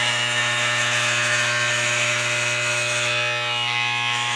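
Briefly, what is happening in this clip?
Electric hair clippers buzzing steadily as they are run over the head, cutting hair. The buzz holds one low pitch with many overtones throughout.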